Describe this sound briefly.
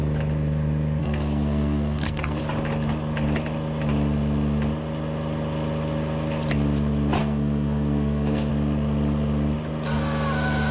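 Kranman Bison 11 000 mini forwarder's engine running under hydraulic load while the Jobo ST35 harvester head on its crane feeds and delimbs small thinning stems, with many sharp cracks of snapping branches.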